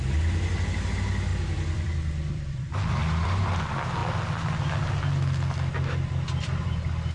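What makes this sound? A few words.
car engine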